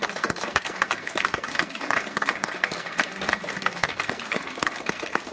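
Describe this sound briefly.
Small crowd applauding: dense, continuous hand clapping.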